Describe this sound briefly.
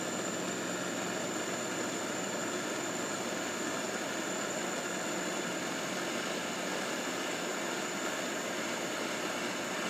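Gas torch flame burning with a steady rush, firing vitreous enamel on a silver piece from beneath a mesh trivet.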